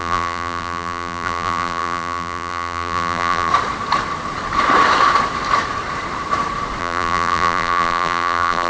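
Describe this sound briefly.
Water splashing and gurgling around a kayak's bow and paddle as it runs through light riffles.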